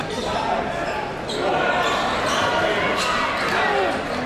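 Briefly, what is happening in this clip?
Basketball being dribbled on a hardwood gym floor during live play, amid shouts and chatter from players and crowd in a large gym.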